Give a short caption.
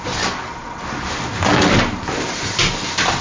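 Paper napkin rustling in several short bursts as it is handled and wiped across the mouth and beard.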